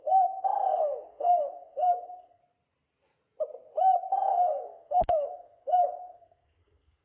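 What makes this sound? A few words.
dove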